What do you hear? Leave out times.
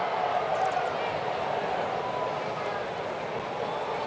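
Steady murmur of a ballpark crowd.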